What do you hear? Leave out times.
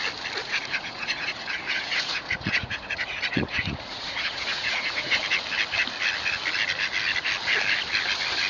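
A flock of waterfowl calling in a constant, rapid chatter of quacks.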